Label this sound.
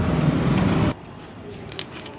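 vehicle engine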